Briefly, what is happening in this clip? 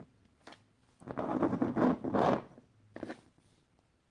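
Glass cologne bottles handled on a wooden floor: a few light knocks.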